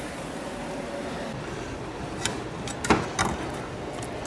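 A few knocks and clatters from pans and utensils being handled, the loudest about three seconds in, over a steady low hum.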